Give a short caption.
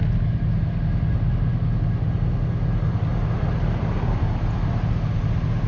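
Traffic sitting in a queue: a steady low engine hum from the idling pickup truck stopped just ahead.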